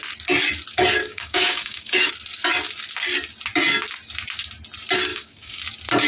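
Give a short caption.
Dried red chillies sizzling in hot mustard oil on a tawa.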